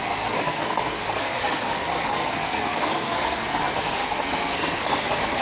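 Hailstones falling thickly with heavy rain, a steady dense clatter of many small impacts on the ground.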